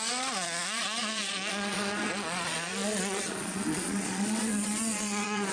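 65cc two-stroke motocross bike engines buzzing at high revs, their pitch rising and falling again and again with the throttle, over a steady low drone.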